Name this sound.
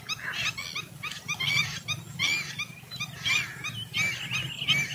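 animal chorus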